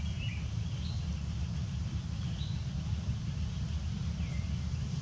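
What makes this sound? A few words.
bird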